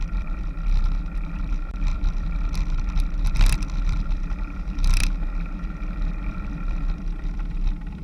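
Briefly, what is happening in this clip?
Steady rumble of wind and road vibration on a camera riding along on a road bicycle, with scattered short knocks and rattles from bumps in the road.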